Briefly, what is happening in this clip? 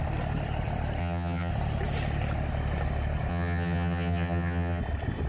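Diesel engine of a wooden fishing trawler under way, a steady deep drone.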